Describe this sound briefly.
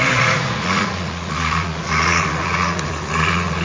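UAZ-469 off-road vehicles' engines revving up and down as they churn through deep mud, with scattered knocks.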